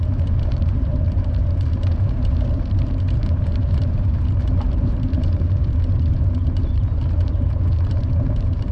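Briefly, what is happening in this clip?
Steady low rumble and hum of a wheeled vehicle in motion, with faint scattered ticks over it.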